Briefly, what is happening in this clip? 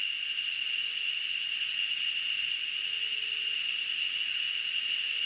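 Steady, high-pitched rainforest insect chorus, a continuous shrill drone with no breaks.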